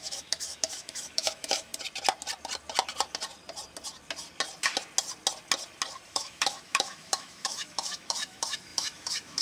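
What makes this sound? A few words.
spoon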